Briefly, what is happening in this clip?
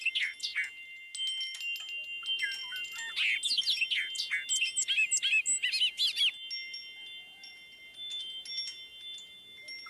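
Wind chimes ringing in several steady high tones, with bouts of quick, high chirping birdsong that come and go several times.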